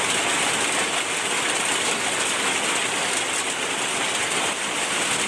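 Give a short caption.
Heavy rain falling steadily, an even hiss that does not let up.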